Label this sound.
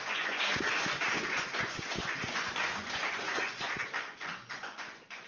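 applause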